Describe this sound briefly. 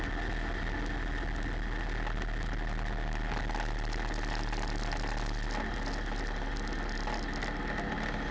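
Motorboat running at speed.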